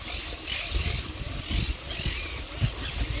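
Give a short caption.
Wind buffeting the microphone as a low rumble.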